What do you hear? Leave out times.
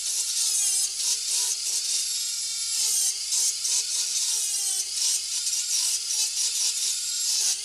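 Dremel 4000 rotary tool spinning a carving burr against driftwood, grinding away wood. It makes a continuous high whine over a gritty grinding hiss, and the pitch dips and recovers over and over as the burr bites in.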